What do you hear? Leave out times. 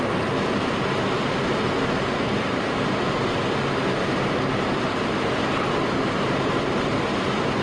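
Steady tyre and engine noise heard inside a car's cabin while cruising on a highway, with a couple of faint brief knocks.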